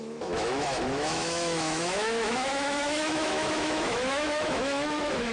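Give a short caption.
Race car engines at full effort on a hill climb, pitch climbing hard through the gears and dropping as they brake for corners. First a Porsche 911-based GT car.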